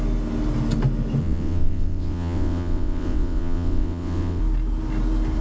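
John Deere 4630 tractor's six-cylinder diesel engine running steadily, heard from inside the cab as an even drone.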